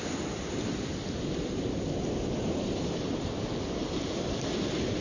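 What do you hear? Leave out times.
Ocean surf breaking on a sandy beach, a steady wash that slowly swells and eases, with wind buffeting the microphone.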